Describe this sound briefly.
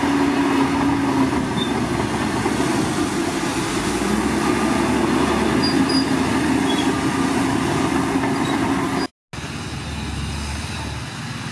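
Heavy diesel earthmoving machinery running.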